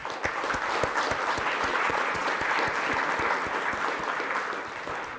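Audience applauding: steady clapping from many hands that dies away near the end.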